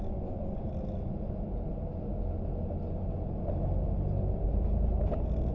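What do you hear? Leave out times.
Volvo 8900LE three-axle city bus driving, heard from on board.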